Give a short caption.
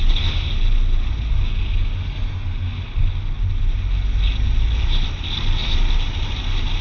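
A car driving along a road, heard from inside the cabin.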